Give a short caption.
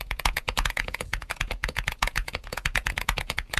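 Fast typing on a GAS67 mechanical keyboard, first on the 'poppy' build with lubed Akko CS White switches and BoG ABS doubleshot keycaps over PE foam.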